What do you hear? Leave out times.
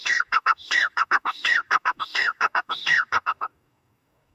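Grey francolin calling.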